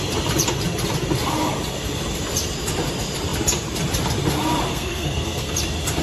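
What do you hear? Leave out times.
Automatic solar cell stringer machine running.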